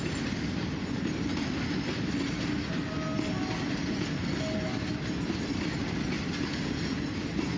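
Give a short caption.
Freight train wagons rolling past close by, a steady loud clatter of wheels on rails.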